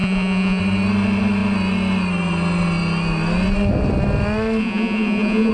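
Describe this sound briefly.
DJI F450 quadcopter's four brushless motors and propellers whining in flight.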